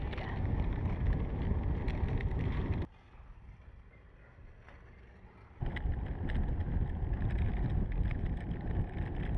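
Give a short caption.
Alpine coaster sled running down its steel tube track: a continuous rolling rumble of the wheels on the rails, mixed with wind buffeting the microphone.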